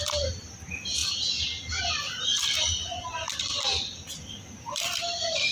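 Hill myna calling: a few sharp, loud clicks, two of them followed by a short low whistled note, over a steady high chatter.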